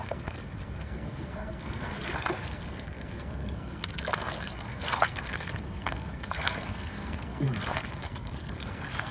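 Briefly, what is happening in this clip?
Shallow seawater sloshing and splashing in scattered, irregular bursts as a hand and feet move through it, over a steady low rumble.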